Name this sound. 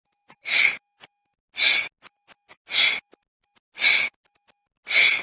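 breathing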